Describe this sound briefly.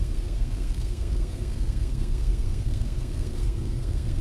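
Steady road and wind noise inside a car driving at about 80 km/h on a wet highway: a low rumble of tyres with rain hiss from the windshield over it.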